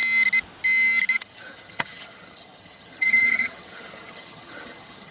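Orange Garrett handheld pinpointer buzzing its high alarm tone as it is pushed into the soil over a metal target, here a thin copper coin: a loud steady buzz that breaks off about a second in, then one short burst about three seconds in.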